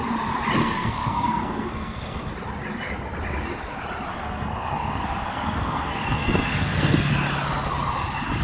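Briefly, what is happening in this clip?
Road traffic.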